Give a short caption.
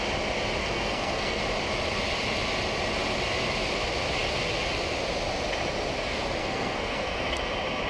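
Yamaha YXZ1000R's three-cylinder engine running under way over heavy wind and dirt-road tyre noise.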